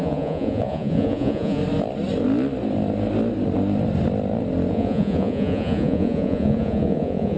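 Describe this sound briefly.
KTM 350 XC-F single-cylinder four-stroke dirt bike engine revving up and down constantly as it is ridden hard offroad, heard from a helmet-mounted camera, dull and muffled.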